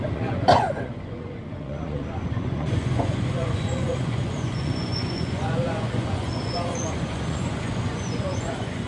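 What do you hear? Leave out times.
Street traffic with motorcycles passing and voices in the background.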